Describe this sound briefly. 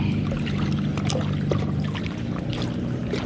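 Small lake waves lapping and trickling against the rocks at the water's edge, with a few light ticks and a steady low hum underneath.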